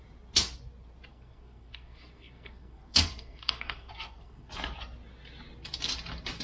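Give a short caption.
Paper wrapper torn off a cardboard tube of refrigerated biscuit dough.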